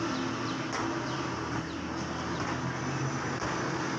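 A cloth slapping down on a bed sheet five times, about once a second, as the bed is dusted off, over a steady low hum.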